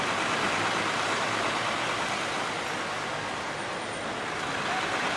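Steady street traffic noise, cars and trucks passing on a busy road, easing slightly for a moment midway.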